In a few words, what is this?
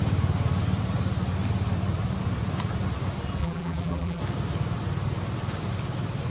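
vehicle engine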